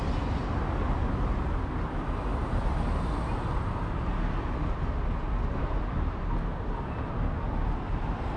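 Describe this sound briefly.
Road traffic on a city street: motor vehicles running and passing in steady noise.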